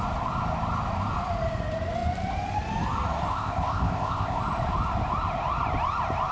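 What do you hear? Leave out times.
Emergency vehicle siren sounding a rapid yelp, a fast repeated rise and fall in pitch that goes on steadily.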